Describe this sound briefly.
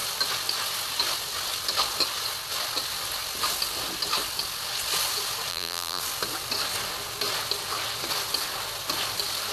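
Frog meat sizzling in hot oil in a steel wok while a metal slotted spatula stirs and scrapes it, with many sharp clicks of metal on the wok.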